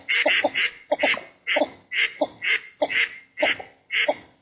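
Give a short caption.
Northern shoveler duck calls.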